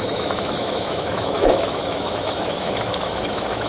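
A steady hiss, with one short dull knock about one and a half seconds in.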